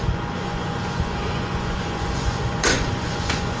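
Room tone in a lecture room: a steady electrical hum under low background noise, with one short sound about three seconds in.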